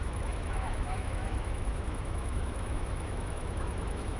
Riehl, Köln, Deutschland - Rhein meadows, riverside path
Köln, path alongside river Rhein, ambience, crickets, drone of ships, a group of youngsters from the nearby youth hostel
(Sony PCM D50, Primo EM172)